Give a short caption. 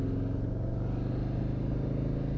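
2019 Harley-Davidson Electra Glide Standard's Milwaukee-Eight 107 V-twin engine running steadily as the bike cruises along the road, heard from the saddle.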